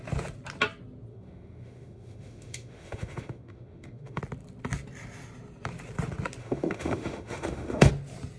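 A cardboard shipping box being worked open by hand: irregular scratching, tapping and scraping at its flaps, with one sharper crack near the end.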